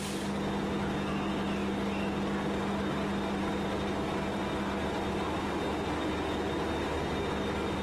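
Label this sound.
diesel locomotive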